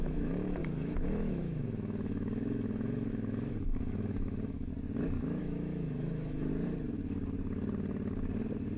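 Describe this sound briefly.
KTM 950 Super Enduro's V-twin engine pulling the bike up a rocky trail at low speed, its note rising and falling with the throttle.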